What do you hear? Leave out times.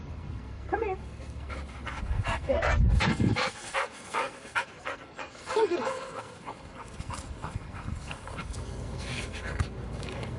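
A dog panting in quick breaths, with a few short whines.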